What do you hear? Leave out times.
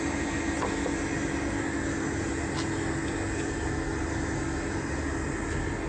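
Steady mechanical hum holding one constant low tone, with a few faint clicks over it.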